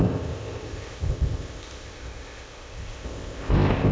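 Thunder rumbling low, easing off in the middle, then a loud crash of thunder just before the end.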